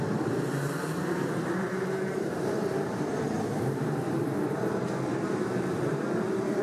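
Engines of a pack of Brisca F2 stock cars running together on the track: a loud, steady blend of several engine notes at once.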